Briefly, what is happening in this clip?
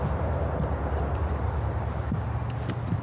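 A golf club striking the ball off the tee.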